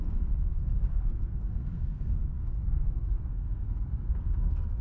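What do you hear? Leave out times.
Steady low rumble of a car's engine and tyres while driving slowly through town, heard from inside the cabin.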